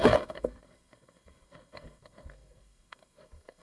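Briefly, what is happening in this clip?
Scraping, crunching and clicking heard through an underwater camera's waterproof housing as carp and small fish feed over the gravel lakebed right at the camera.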